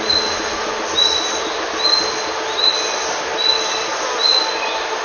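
Outdoor ambience: a steady hiss with a short, high chirp repeating evenly, about once every 0.8 seconds.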